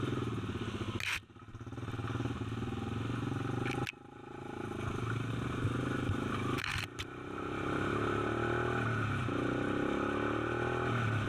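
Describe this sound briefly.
Dirt bike engine running under way, heard from the rider's helmet, its pitch rising and falling with the throttle. Four sharp knocks cut in.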